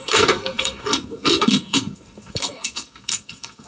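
Metal cooking pots, lids and utensils clinking and knocking against each other on a wood-fired mud stove: a quick run of clatters in the first two seconds, then a few fainter ticks.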